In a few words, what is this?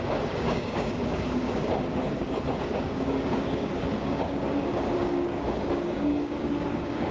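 train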